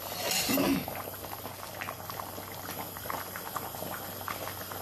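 Thickened chicken-and-bean stew bubbling in a stainless steel pot, a scatter of small pops as it simmers, just after cornstarch slurry has gone in to thicken it. A brief louder sound comes about half a second in.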